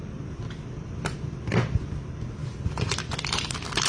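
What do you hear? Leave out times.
Foil wrapper of a Select Draft Picks football card pack being torn open and crinkled.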